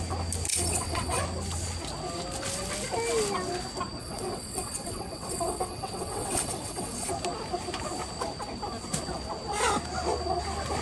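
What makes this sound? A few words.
chicken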